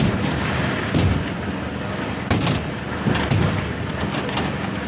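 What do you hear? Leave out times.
A steady engine drone under irregular knocks and clanks of concrete buckets being set down and handled on the steel rebar of a slab being poured, with workers' voices in the background.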